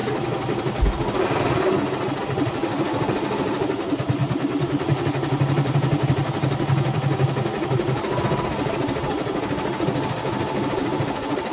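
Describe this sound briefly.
CNY computerized embroidery machine running steadily while stitching out a design, louder in a few stretches.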